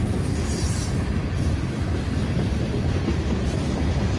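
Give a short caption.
Freight train cars rolling past close by at speed: a steady rumble of steel wheels on the rails, with a few brief high-pitched wheel squeals along the way.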